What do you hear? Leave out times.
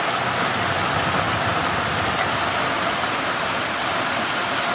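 Heavy rain falling steadily, with low rolls of thunder.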